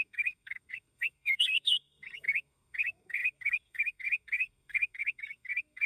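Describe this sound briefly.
Black-crested bulbul calling.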